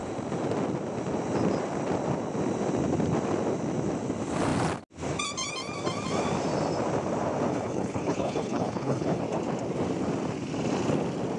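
Steady wind rush and road noise from riding through town traffic in an open vehicle, with a short vehicle horn toot about five and a half seconds in. The sound cuts out for an instant twice, near the start and about four and a half seconds in.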